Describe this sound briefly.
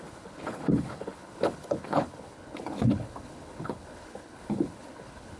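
Water lapping against the hull of an anchored small boat.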